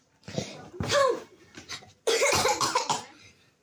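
A girl coughing repeatedly in several bursts, the longest run in the second half.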